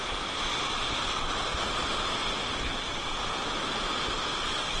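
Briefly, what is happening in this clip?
Surf washing in and foaming around the shallows, with wind buffeting the microphone in uneven low gusts.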